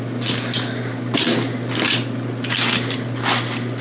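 Hands rummaging through a box of die-cast toy cars: a string of about six or seven short rustles and clicks, spaced irregularly, over a low steady hum.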